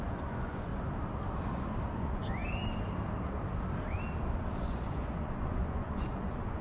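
Steady wind and traffic noise heard while riding a bicycle on city streets, with two short rising chirps about a second and a half apart near the middle.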